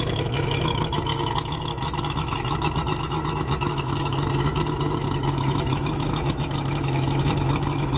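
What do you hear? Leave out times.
Mercury 150 hp two-stroke outboard motor running steadily out of the water on a garden-hose water supply, warming up after a cold start.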